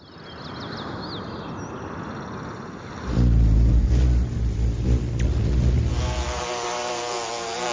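Nature sounds that follow the pictures: faint insect chirping at first, then a loud low hum of a hovering hummingbird's wings from about two and a half seconds in, then a bee buzzing near the end.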